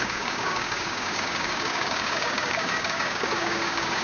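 A vehicle engine runs steadily under even street noise.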